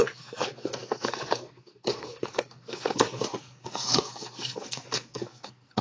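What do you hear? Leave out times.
Plastic model kit in its cardboard box being handled and packed up: a busy run of crinkling, rustling and small knocks, with short pauses.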